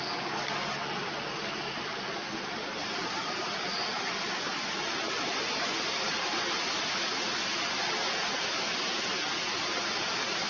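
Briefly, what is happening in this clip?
Steady outdoor background hiss in a forest, with a few faint, short high chirps here and there.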